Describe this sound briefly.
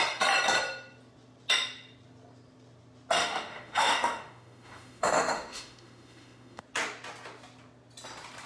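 Kitchen prep clatter.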